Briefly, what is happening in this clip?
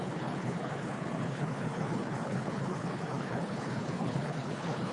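Brown noise mixed with white noise: a steady, even hiss with most of its weight in the low middle range, and no pitch, rhythm or change.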